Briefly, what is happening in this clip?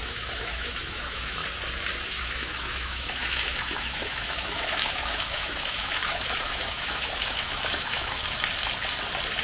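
Water falling down a small waterfall: a steady hiss of water with many small splashes.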